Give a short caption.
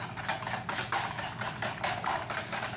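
Wire whisk beating eggs in a plastic bowl.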